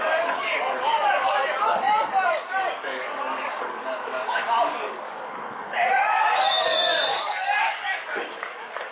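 Footballers' voices shouting and calling across the pitch, rising to a loud burst of shouts a little past halfway, with a short, shrill referee's whistle blast in the middle of it.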